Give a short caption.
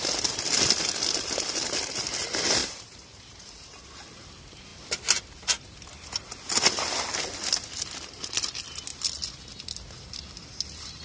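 Plastic bags rustling and crinkling as hands rummage through them.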